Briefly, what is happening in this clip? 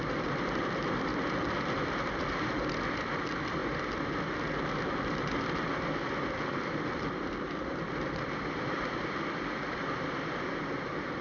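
Motorcycle riding at highway speed: a steady rush of wind and road noise with the engine underneath.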